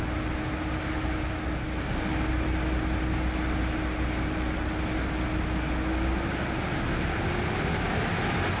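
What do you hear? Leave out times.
John Deere combine harvester running while harvesting wheat.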